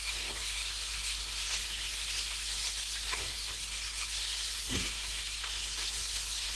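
Bonito pieces sizzling steadily as they sear in butter in a frying pan, with a few soft knocks as the pieces are turned over by hand.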